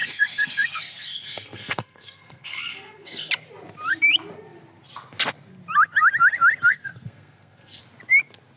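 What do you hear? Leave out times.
Cockatiel chirping and chattering at its reflection in a mirror: repeated runs of five to seven quick rising chirps, mixed with harsh, scratchy chatter. A few sharp taps fall in between.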